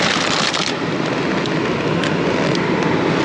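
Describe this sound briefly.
Steady wind on the microphone and surf on the beach.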